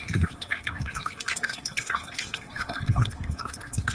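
Water from a miniature tabletop rock waterfall fountain dripping and splashing into its pool, an irregular patter of drops.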